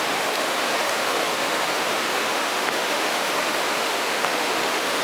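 Steady rain falling in woodland: an even hiss with a few faint ticks.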